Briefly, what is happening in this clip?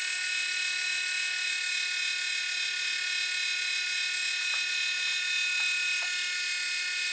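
U809 infrared coaxial toy helicopter's small electric rotor motors whirring steadily at a high pitch, held in the hand. The motors run on and don't want to stop, which the owner takes for a fault.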